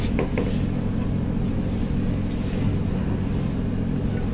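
Steady low background rumble, with a few faint clicks about half a second in.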